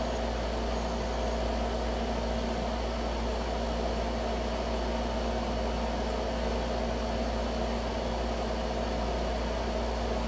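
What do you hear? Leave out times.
Steady mechanical hum with an even hiss, unchanging throughout.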